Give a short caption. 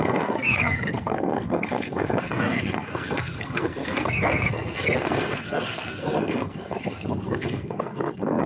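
Choppy seawater sloshing and splashing around an outrigger boat's hull and a swimming spearfisher.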